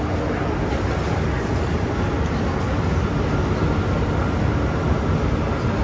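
Singapore MRT train running, a steady even noise of the moving train with a faint high tone coming in partway through.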